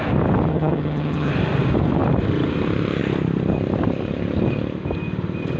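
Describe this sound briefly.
Motorcycle on the move: engine running under loud wind rush on the microphone.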